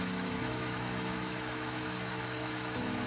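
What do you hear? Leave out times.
Food processor motor running steadily with a constant hum as it blends egg, mustard and sunflower oil into mayonnaise while the oil goes in a little at a time.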